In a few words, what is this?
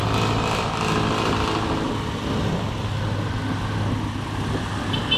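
motorcycle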